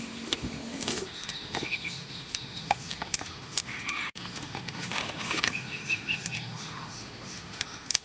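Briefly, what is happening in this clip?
Raw crab shells cracking and clicking as the crabs are broken apart by hand and the pieces dropped into a plastic basket: a scatter of sharp clicks.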